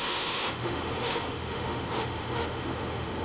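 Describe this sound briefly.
Hand-held plasma cutter hissing steadily as its arc cuts through the steel of an old hydraulic-cylinder rod-end pin support.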